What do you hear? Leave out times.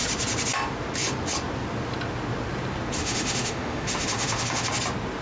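Paintbrush bristles stroking paint onto a model truck fender, a string of short, soft, scratchy strokes.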